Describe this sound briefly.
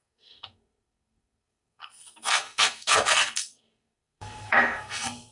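A chef's knife slicing through a raw purple eggplant and onto a wooden cutting board: rasping cuts in three bursts.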